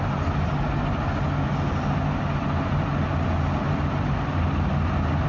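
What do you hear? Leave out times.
Steady low mechanical drone, even and unbroken.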